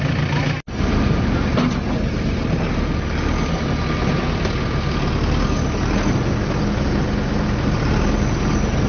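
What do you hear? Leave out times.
Diesel engine idling steadily.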